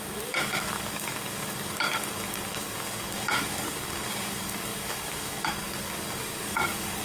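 Bread slices frying in shallow oil with a faint steady sizzle, while a steel spoon turning them clinks sharply against the non-stick pan five times.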